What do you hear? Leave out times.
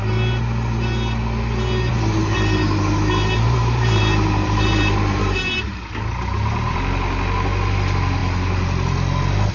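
JCB 3DX backhoe loader's diesel engine running and revving up and down under load as it digs and loads.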